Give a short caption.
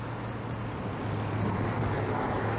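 Citroën 2CV's air-cooled flat-twin engine running as the car approaches and drives past, growing steadily louder.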